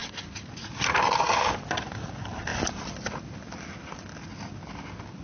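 A page of a large picture book being turned: a brief paper swish about a second in, followed by a few light crackles and taps as the page settles.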